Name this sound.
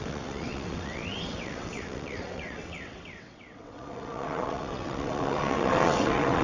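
grosbeak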